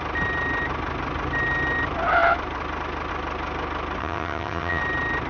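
Dubbed tractor engine sound idling with a steady rumble, while a reversing alarm beeps three times, each beep about half a second long, signalling the tractor backing up. A brief squeak sounds about halfway through.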